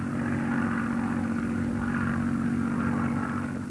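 Propeller-driven aircraft engine running in flight, a steady drone.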